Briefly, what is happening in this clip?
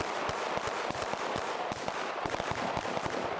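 Rapid, overlapping gunfire from several carbines and pistols firing at once along a firing line: many sharp cracks at irregular, close intervals, with no let-up.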